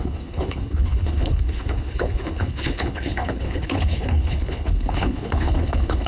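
Hiker's footsteps on a mountain trail: an irregular run of scuffs and taps, over a low rumble.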